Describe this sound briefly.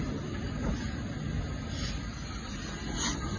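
Hornby OO gauge model BR Standard Class 2MT steam locomotive running on the layout's track, a steady hissing running noise with a few scattered clicks.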